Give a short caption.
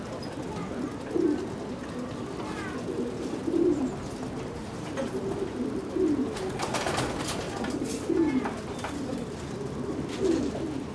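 Racing pigeons cooing continuously in their loft, many low throaty coos overlapping.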